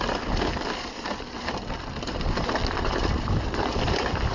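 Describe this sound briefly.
Mountain bike descending rocky dirt singletrack: tyres rolling over dirt and loose stones, with frequent knocks and rattles from the bike.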